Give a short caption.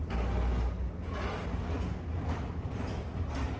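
Tomorrowland Transit Authority PeopleMover ride car running along its track.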